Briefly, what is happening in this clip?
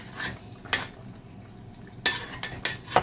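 A metal utensil stirring ketchup into simmering brown stew chicken in an aluminium pot, clinking and scraping against the pot's sides at irregular moments, over a steady low hum.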